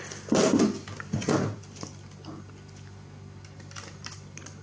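Circuit boards and a ribbon cable being handled and moved aside inside an old voltmeter's metal chassis: a few knocks and rattles in the first two seconds, then a few faint clicks near the end.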